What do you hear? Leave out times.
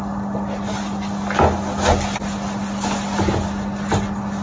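Movement and handling noises of a person getting up from a bed and walking across a room.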